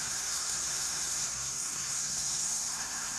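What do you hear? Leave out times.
Cordless electric hair clipper running steadily while cutting a man's hair, a continuous buzz that shifts slightly in pitch a few times.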